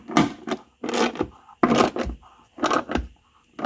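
Hand tool working the steel door striker bolt on a Lincoln Town Car door pillar as the striker is adjusted: a run of short rasping, scraping strokes, about two a second.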